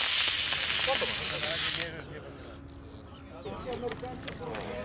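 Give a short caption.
A model rocket's solid-fuel motor firing at launch.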